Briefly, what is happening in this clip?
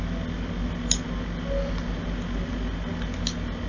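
Four sharp computer mouse clicks, spaced unevenly, over a faint steady low electrical hum.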